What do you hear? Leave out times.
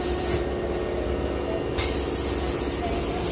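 Electric commuter train's sliding passenger doors closing.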